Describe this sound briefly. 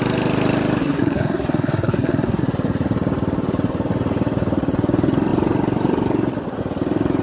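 Motorcycle engine running steadily while riding.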